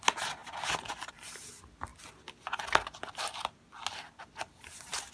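Paper pages of a handmade junk journal being turned and handled: irregular rustling and crinkling with many short, sharp flaps and clicks.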